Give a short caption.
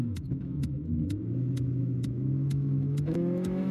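VW Gol's engine heard from inside the cabin, revved up and down in quick throttle blips.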